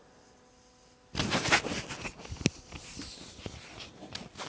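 Handling noises: a wax rag rustling and rubbing, with sharp metal clicks, starting about a second in and loudest over the next couple of seconds, then scattered quieter clicks.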